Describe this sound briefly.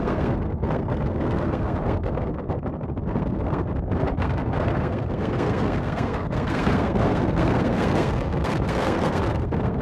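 Wind buffeting the camera's microphone: a dense, deep rushing noise that swells and eases in gusts.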